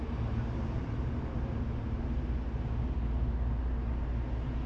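Ship engines running: a steady low hum with an even rushing noise over it.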